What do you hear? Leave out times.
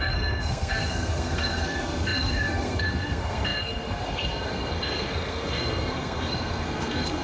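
Amtrak passenger train with a Siemens Charger SC-44 diesel locomotive passing.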